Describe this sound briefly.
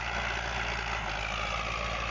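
Farm tractor's diesel engine running steadily under load while ploughing, heard loud and close as the tractor passes.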